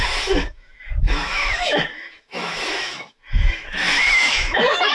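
Four hard puffs of breath from a person blowing at a candle flame through a nylon stocking pulled over the face. Each blow hits the microphone with a low rumble, and the last and longest comes near the end.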